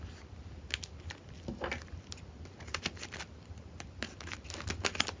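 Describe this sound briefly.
Plastic clay packets crinkling as they are cut open with scissors, torn and squeezed to push the clay out. The rustling comes and goes.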